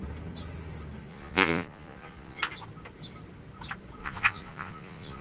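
Hand tools clinking and tapping against metal engine parts, a string of short sharp clicks with the loudest knock about one and a half seconds in.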